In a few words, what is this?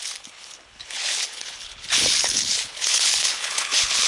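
footsteps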